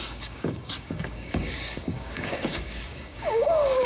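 Scattered clicks, knocks and scrapes of hockey skates and sticks on the rink surface. Near the end, a child's voice rises and falls.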